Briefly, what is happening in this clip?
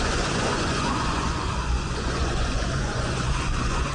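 Beach ambience: small waves breaking and washing up on the sand in a steady wash, with wind rumbling on the microphone and faint voices of beachgoers in the background.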